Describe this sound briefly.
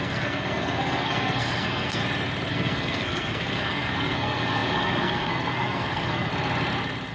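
Steady engine and machinery drone of a construction-site background.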